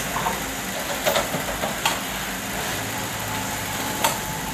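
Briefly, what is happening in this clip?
Komatsu PC78US mini excavator's diesel engine running steadily while its bucket digs into broken asphalt and rubble, with sharp knocks and scrapes of the steel bucket striking stones several times.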